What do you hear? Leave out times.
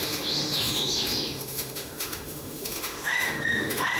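An animal in the background giving repeated short, high-pitched calls in little clusters of two or three.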